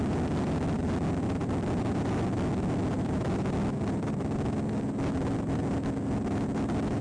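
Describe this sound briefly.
Motorcycle engine running at a steady highway cruising speed under heavy wind buffeting on the microphone. Loud and constant throughout.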